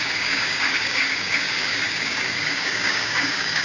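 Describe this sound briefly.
Spiced onion-tomato masala paste sizzling and bubbling in hot oil in a kadai as it is stirred with a wooden spatula, with a few light knocks of the spatula.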